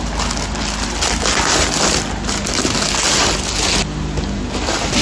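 Clear plastic clothing bag crinkling as folded clothes are handled and pulled out of it, with bursts of rustling that are loudest in the middle and ease off about three and a half seconds in.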